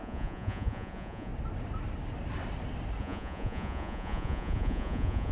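Firewood burning under a large cooking pan, a loud steady low rumble with a few scattered crackles.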